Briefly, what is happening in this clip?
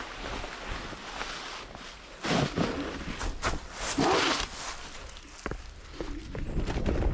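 Electric scooter ridden over dry fallen leaves and frozen, bumpy forest ground: wind rushing on the microphone, leaves rustling under the tyres, and the scooter rattling.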